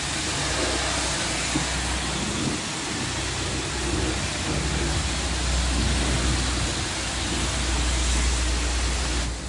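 High-pressure water spray from a car-wash lance hissing steadily against a car's bodywork, with a low steady rumble underneath. The hiss thins briefly near the end.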